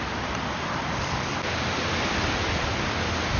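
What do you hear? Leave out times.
Strong wind and heavy rain: a loud, even rushing noise that builds.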